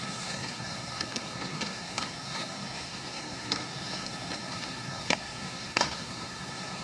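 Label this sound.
handling clicks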